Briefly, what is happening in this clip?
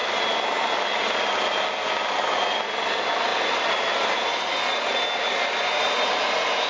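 Electric rotary polisher with a foam pad running steadily against wet car paint. Its motor gives a high whine that wavers slightly in pitch.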